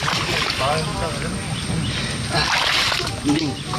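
Legs wading through shallow muddy mangrove water, sloshing and splashing, with a louder splashy stretch about three seconds in.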